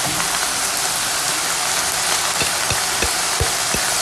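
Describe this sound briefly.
Ground beef with onion and garlic sizzling steadily in a frying pan while a wooden spoon stirs it, scraping and knocking against the pan.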